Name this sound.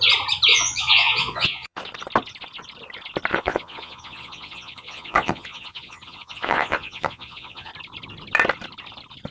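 hammer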